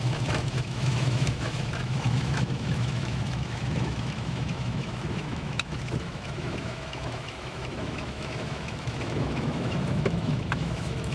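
Rain falling on a car's roof and windows, heard from inside the moving car. Under it runs a steady low rumble from the engine and the tyres on the wet road.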